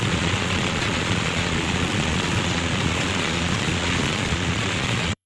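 Muddy flash-flood torrent rushing past, a steady loud churning noise of water that cuts off suddenly near the end.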